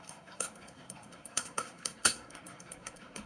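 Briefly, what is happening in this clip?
Steel spoon pressing and smoothing soft barfi mixture in a steel plate, giving scattered light clicks and taps of spoon on metal.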